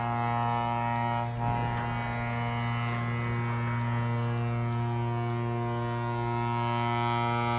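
A ship's horn sounding one long, deep, steady blast during a sideways ship launch, with the rush and splash of water as the hull slides off the quay and tips into the canal.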